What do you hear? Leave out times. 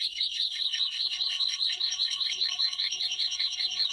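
Godrej Eagle i Nxt wireless home alarm siren going off in SOS emergency alarm mode, triggered from the remote's SOS button.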